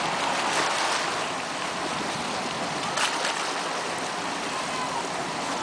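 Steady rush of water and wind noise around a small boat, with a few faint brief splashes.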